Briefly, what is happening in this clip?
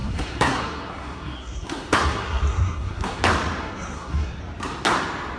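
Squash ball being hit back and forth in a rally.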